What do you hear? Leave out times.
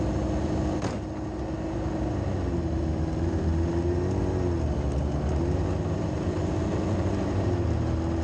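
Micro sprint car's Yamaha R6 inline-four motorcycle engine idling steadily, heard close up from the car itself.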